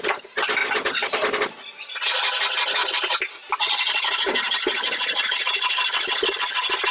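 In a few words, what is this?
power tool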